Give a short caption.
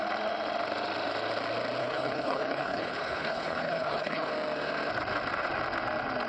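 Small motorcycle engine running under way, over steady road and wind noise.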